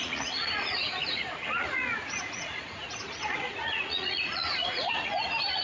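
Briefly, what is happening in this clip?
Birds chirping and whistling, many overlapping calls in a busy chorus.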